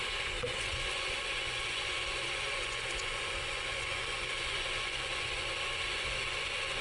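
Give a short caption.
A steady hiss throughout.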